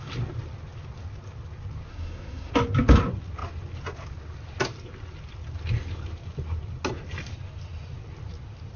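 Tomato sauce sizzling and bubbling in a steel pan as drained scialatielli are tipped in from a plastic colander and stirred. A few sharp knocks against the pan; the loudest come about three seconds in.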